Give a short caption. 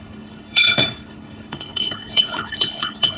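Metal cutlery clinking against ceramic tableware.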